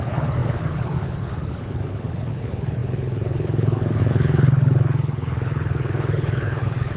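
An engine running steadily as a low hum, growing louder a little past the middle and then easing off.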